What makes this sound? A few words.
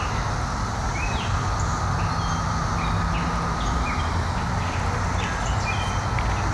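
bird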